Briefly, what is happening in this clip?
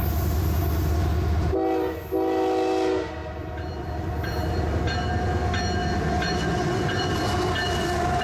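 Double-stack container cars clattering past on the rails.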